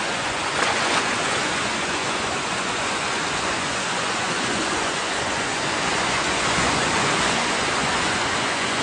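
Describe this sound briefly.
Sea surf washing onto the shore in a steady rush of noise that swells and eases slowly.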